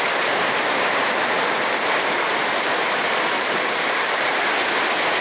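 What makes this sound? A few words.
ocean waves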